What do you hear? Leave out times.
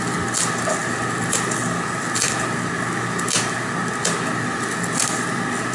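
Stainless steel Revlon slant-tip tweezers plucking hairs from a lace frontal wig's hairline.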